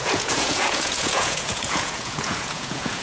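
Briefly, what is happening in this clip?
Horse walking on arena sand under a rider: scattered soft hoofbeats.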